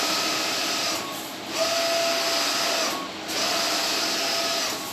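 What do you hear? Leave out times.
Large-format inkjet flex-banner printer running a print job.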